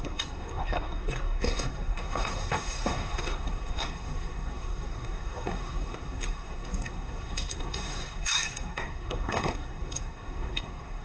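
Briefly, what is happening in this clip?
Close-miked chewing and biting on teriyaki chicken-skin skewers, with many small wet mouth sounds.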